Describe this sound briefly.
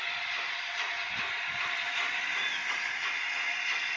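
LNER Peppercorn A1 three-cylinder Pacific steam locomotive 60163 'Tornado' passing close by, with a loud steady hiss of steam.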